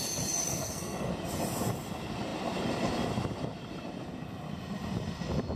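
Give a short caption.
Freight train container wagons rolling past close by, their wheels rumbling steadily on the rails.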